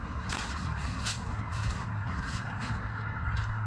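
Footsteps walking, short soft steps about two a second, over a steady low hum.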